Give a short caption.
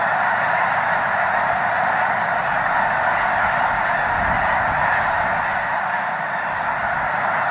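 A huge flock of snow geese calling together: a dense, unbroken din of overlapping honks and yelps.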